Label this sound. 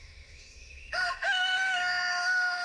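rooster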